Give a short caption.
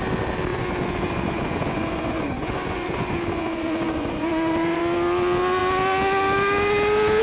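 Kawasaki ZXR400 racebike's inline-four engine through a Pipewerx exhaust can, at full racing speed.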